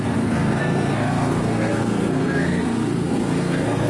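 People talking close by, over a low, steady hum.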